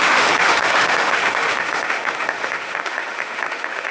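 Audience applause, a dense patter of many hands clapping at first that thins out over a few seconds into fewer, separate claps at about four or five a second.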